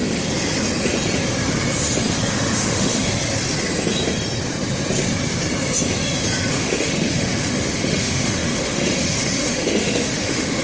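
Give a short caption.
Double-stack container well cars of a Florida East Coast Railway freight train rolling past close by: a steady rumble and clatter of steel wheels on rail.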